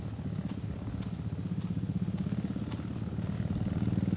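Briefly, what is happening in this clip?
Low engine rumble of a motor vehicle.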